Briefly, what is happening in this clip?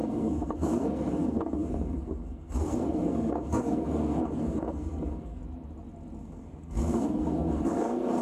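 2009 Pontiac G8 GT's 6.0 L L76 V8, breathing through long-tube headers, high-flow cats, an X-pipe and Solo resonators and axlebacks, is revved in place.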